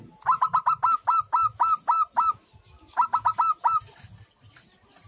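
Zebra dove (perkutut) calling: a rapid run of about ten short, clipped cooing notes, a brief pause, then a shorter run of about five more.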